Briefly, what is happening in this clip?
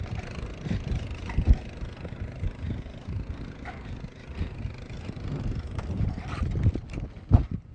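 ATV engine running as it tows a Heel-O-Matic heel dummy, with wind buffeting the microphone and the irregular thuds of a loping horse.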